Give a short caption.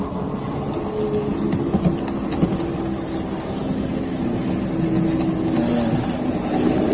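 HO scale model freight train of double-stack container cars rolling along the track: a steady motor hum with the running noise of the wheels on the rails.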